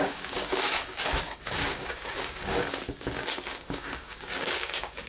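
Fabric helmet cover being pulled and adjusted over a ballistic helmet: irregular rustling and scratching of cloth against the shell.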